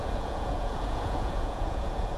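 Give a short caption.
Steady road noise of a car driving along: tyre and engine noise with no change in pace or any sudden event.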